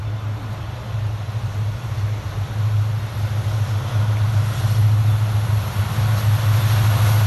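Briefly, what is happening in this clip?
WDP4D diesel locomotive's two-stroke V16 engine working hard as it hauls a passenger train past, its low roaring hum growing louder as it draws near.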